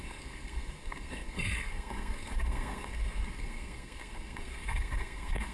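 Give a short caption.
Mountain bike riding rocky dirt singletrack: a steady low rumble of tyres and wind on the microphone, broken by several sharp knocks and rattles as the bike hits rocks.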